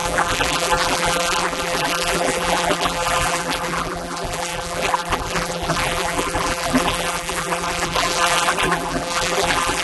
Sound effects > Natural elements and explosions
Weak sea waves hitting a rocky side of the beach